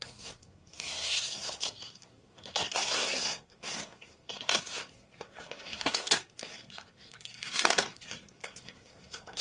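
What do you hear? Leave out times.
Brown paper parcel wrapping and packing tape being torn and cut open, in irregular bursts of tearing and crinkling.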